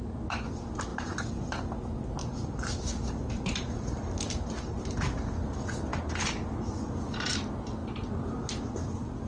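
Scattered light clicks and taps of a corded electric drill's plastic housing and small parts being handled as its cover is separated and lifted off, with one sharper click a little under half a second in.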